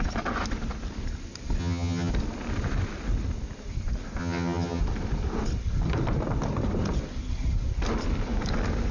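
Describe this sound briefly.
Mountain bike ridden fast down a dirt trail: wind buffeting the camera's microphone over the tyres rolling on dirt, with frequent sharp clicks and rattles from the bike as it goes over bumps.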